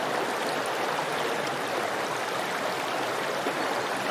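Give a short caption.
Short, high bird chirps over a low outdoor rumble.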